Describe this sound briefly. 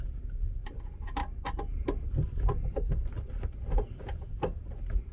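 Irregular small clicks, taps and light knocks from a screwdriver and hands working at an RV power converter's mounting screws and wiring.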